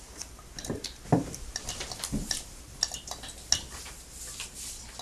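Room tone with a steady low hum and scattered small clicks and knocks, the most distinct about a second in and near two and a half seconds in.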